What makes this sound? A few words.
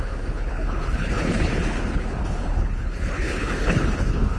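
sea waves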